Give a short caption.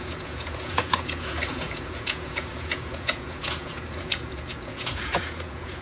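Close-miked chewing of steak: many small, irregular wet mouth clicks and smacks, with the odd light tap of a metal fork on a wooden cutting board.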